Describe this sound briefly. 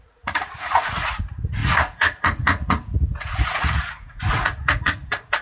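Wooden float and pointed steel trowel scraping and rubbing over a wet cement floor as it is spread and smoothed.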